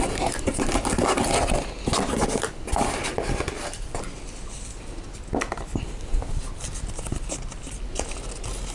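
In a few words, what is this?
cardboard box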